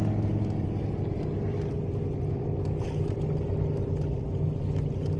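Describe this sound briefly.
Single-engine floatplane passing low overhead.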